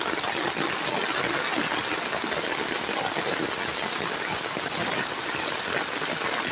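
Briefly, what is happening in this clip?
Heavy rain falling steadily: a dense, even hiss of rain that holds unchanged throughout.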